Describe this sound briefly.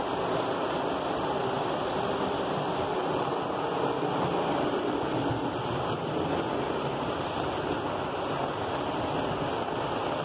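Model trains running on tinplate track: a steady rumble and whir of metal wheels and electric motors that holds even throughout.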